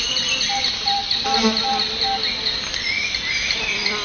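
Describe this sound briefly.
Forest ambience: insects buzzing and trilling, with many short, high, rising bird chirps.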